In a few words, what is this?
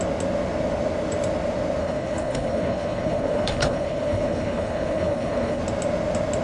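keyboard and mouse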